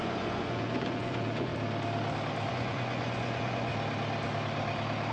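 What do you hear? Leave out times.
Kubota 95-horsepower tractor's diesel engine running steadily as the tractor is driven.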